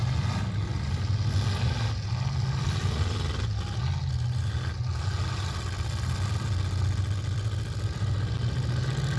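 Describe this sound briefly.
Several demolition derby cars' engines running together in a loud, steady drone, revving up and down as the cars push and ram each other.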